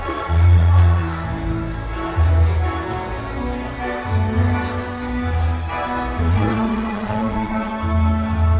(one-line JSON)
{"title": "太麻里地區農會, Taimali Township - Farmers festival activities", "date": "2018-03-28 10:17:00", "description": "Farmers' festival activities\nBinaural recordings, Sony PCM D100+ Soundman OKM II", "latitude": "22.61", "longitude": "121.00", "altitude": "19", "timezone": "Asia/Taipei"}